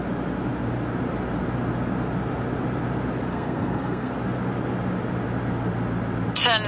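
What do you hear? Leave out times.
Car interior road noise with a steady engine hum while driving.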